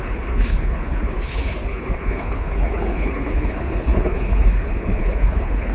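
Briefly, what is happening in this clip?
Steady rumble of city street traffic.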